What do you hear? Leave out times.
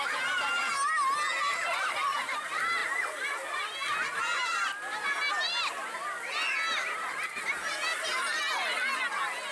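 A crowd of children chattering and shouting all at once, a steady overlapping babble of voices with no single speaker standing out.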